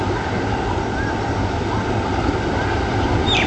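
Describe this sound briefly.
Sri Lanka Railways M4-class diesel locomotive No. 752 running as it approaches at slow speed, a steady low rumble. A bird calls over it.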